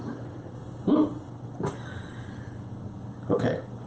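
A short, rising vocal "whoop" about a second in, made for fun while buttercream is spread with a spatula. It is followed by a faint click and a brief voice sound near the end, over quiet room tone.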